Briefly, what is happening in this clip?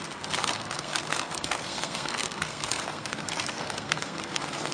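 Clear plastic bag crinkling and crackling as it is handled and pulled down over a freshly taped lemon graft.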